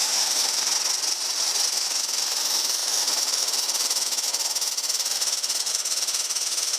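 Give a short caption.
Gauge one live steam locomotive and its train.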